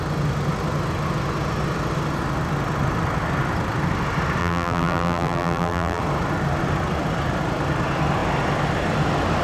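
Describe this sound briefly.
Boeing 737-800's CFM56-7B jet engines on final approach, growing steadily louder as the airliner nears over a low rumble.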